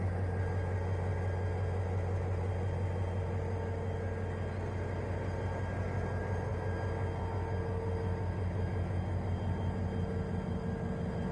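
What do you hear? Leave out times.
EMD GT22CW diesel-electric locomotive idling while standing at the platform: a steady, heavy low rumble with an even pulse.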